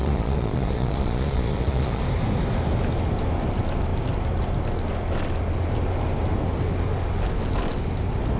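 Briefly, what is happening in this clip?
Steady running noise of a moving road vehicle, with wind buffeting the microphone.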